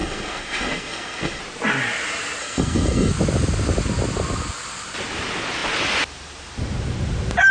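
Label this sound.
rooster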